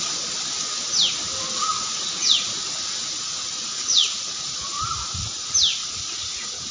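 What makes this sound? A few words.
bird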